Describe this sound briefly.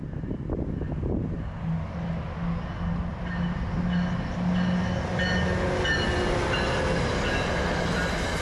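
NJ Transit passenger train led by an ALP-45DP dual-mode locomotive passing close by.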